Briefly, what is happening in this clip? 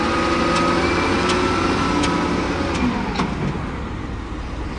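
Heavy earthmoving machine's engine working, its pitch rising and falling as it takes and sheds load.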